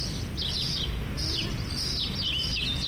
Ogród Saski, Warszawa, Polska - A glade in the Saxon Garden
A quiet afternoon in the Saxon Garden in Warsaw - chirping sparrows in the bushes nearby - people lying on the grass - distant cars and trams -
Recording made with Zoom H3-VR, converted to binaural sound
województwo mazowieckie, Polska, 11 May 2022, ~17:00